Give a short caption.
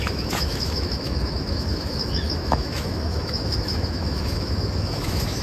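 A steady, high-pitched chorus of insects chirping in a fast pulsing trill.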